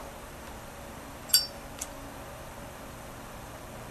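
Metal Zippo lighter: a sharp metallic clink with a short ringing tone, then a second click about half a second later.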